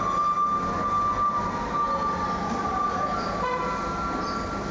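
Loud, steady machinery noise with a steady high whine; a second, slightly higher whine joins a little past halfway.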